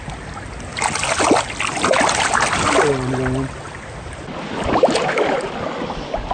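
Water splashing in a shallow, fast river as a rainbow trout is let go from the hands and swims off, loudest for about two seconds starting half a second in, with lighter splashing a few seconds later over the steady rush of the current.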